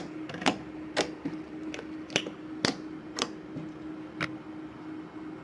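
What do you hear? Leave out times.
Hands kneading, poking and stretching a soft, glossy glue slime, making irregular sharp clicks and pops in clusters. A steady hum runs underneath.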